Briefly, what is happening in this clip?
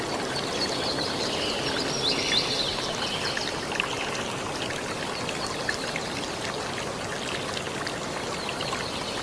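Steady rush of a flowing stream.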